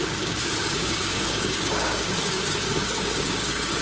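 A steady low hum and rumble with no change in level throughout.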